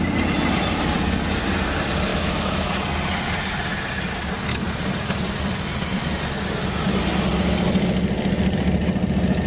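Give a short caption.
Motorcycle engines and road noise heard from inside a car following a large pack of cruiser motorcycles at highway speed.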